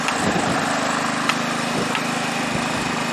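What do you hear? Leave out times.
Generac IQ3500 inverter generator running steadily under a 1500-watt heater load, with a few light clicks over it.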